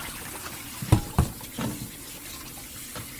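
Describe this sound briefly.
Steady sound of running water, with several short knocks and clicks scattered through it.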